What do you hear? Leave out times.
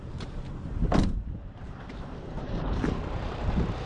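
Toyota 2GR-FKS 3.5-litre V6 engine idling, with a few sharp knocks and clunks of handling close by.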